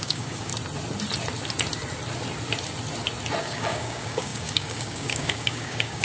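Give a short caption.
Cheese triangles deep-frying in hot oil: a steady sizzle with frequent sharp crackling pops.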